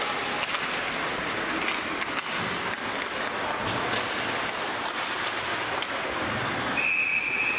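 Ice hockey game in an arena: a steady wash of skating and crowd noise with scattered sharp clacks of sticks and puck, and a referee's whistle blown once, about a second long, near the end.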